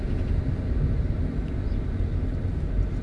Saint-Pierre-la-Garenne, France - Boat
A tourist boat is passing by on the Seine river. It's the Nicko cruises, transporting german people.